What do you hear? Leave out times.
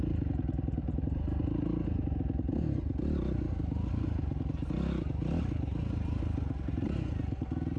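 Dirt bike engine revving up and down as it is ridden over rough ground, the pitch rising and falling repeatedly, with many small knocks and rattles throughout.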